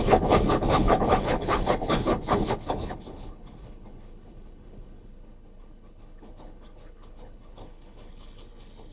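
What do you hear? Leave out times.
Carwash spray jets pelting the car's roof and windows, heard from inside the car, with a rapid rasping patter.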